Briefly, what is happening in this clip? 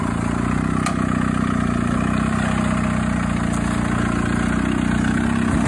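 Volkswagen TDI diesel engine in a flat-fender Willys Jeep running steadily at low revs while the Jeep crawls over rocks.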